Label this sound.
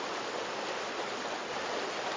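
river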